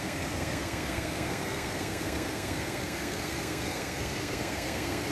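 Waterfall: water falling and rushing in a steady, unbroken noise.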